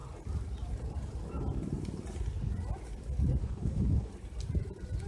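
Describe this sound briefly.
Low, uneven rumble of wind buffeting the phone microphone while a bicycle is ridden along a paved path, rising and falling in gusts.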